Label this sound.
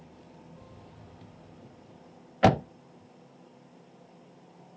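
car door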